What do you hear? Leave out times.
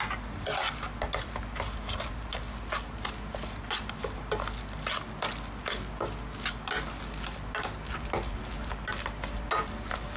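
Metal spoon stirring and tossing a moist minced-fish mixture in a metal bowl, with irregular clinks and scrapes of the spoon against the bowl.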